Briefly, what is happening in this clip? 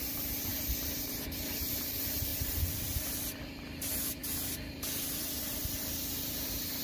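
Paint spray gun hissing as it sprays paint, in bursts.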